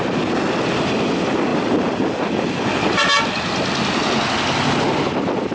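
Large tandem-axle diesel dump truck driving past close by, its engine and tyres running loud. A short horn toot sounds about three seconds in, as the truck is alongside.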